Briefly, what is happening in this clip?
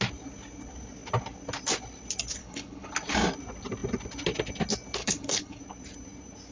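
Clicks and knocks as an air fryer oven's door and parts are handled.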